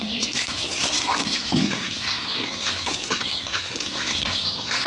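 A flock of sheep shuffling and moving about in a pen, with scattered hoof scuffs and faint farm-animal calls. A single sharp knock comes about five seconds in.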